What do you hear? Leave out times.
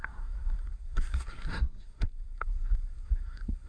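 Water sloshing and splashing around a waterproof action-camera housing held at the surface.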